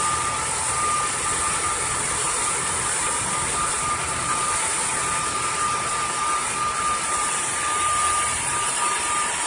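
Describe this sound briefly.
A river ferry's engine running steadily: a constant drone with a steady whine, over a hiss.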